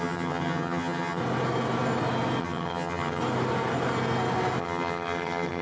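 Steady din of convoy truck and car horns: many held horn tones at different pitches overlapping, over a continuous low hum of idling engines.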